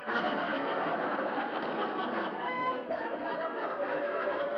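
Audience laughter: many people laughing together, breaking out suddenly just after the start and holding at a steady level.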